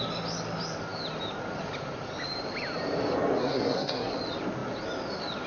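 Small birds calling with thin, high, arching chirps, repeated every second or so over a steady outdoor hiss. A low rushing sound swells and fades about two and a half to three and a half seconds in.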